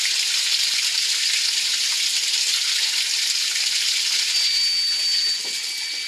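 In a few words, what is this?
gushing water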